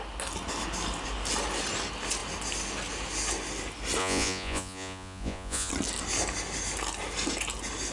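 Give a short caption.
Close-miked chewing and biting of a fried chicken burger, full of irregular clicks of mouth and food sounds.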